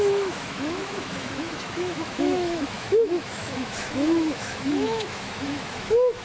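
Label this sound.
animal calls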